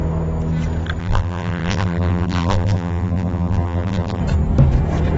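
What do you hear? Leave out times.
Scattered light clicks and taps of plastic die-cutting plates and card being handled and set down on a tabletop, over a steady low hum.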